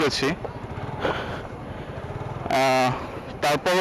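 Suzuki Gixxer's single-cylinder engine running at low revs as the bike is ridden slowly, with a man's voice over it near the start and again in the last second or so.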